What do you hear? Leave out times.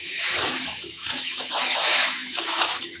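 Plastic fan rake scraping and rustling through dry dead leaves and soil in a flower bed, in many short, irregular strokes.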